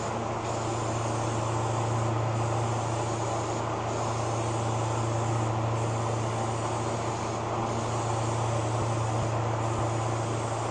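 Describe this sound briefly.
Aerosol spray-paint can hissing as white paint is sprayed onto a metal tractor hood in repeated passes.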